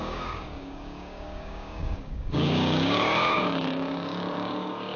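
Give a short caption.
A 625 hp LS V8 in a 1985 Chevy S10 pickup revving hard, first heard from inside the cab as it accelerates. A few short, loud thumps come just before a louder stretch of engine revving and rear tyres squealing in a burnout, which fades as the truck pulls away.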